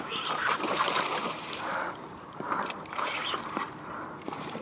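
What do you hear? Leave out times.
Choppy seawater splashing and sloshing, rising and falling irregularly.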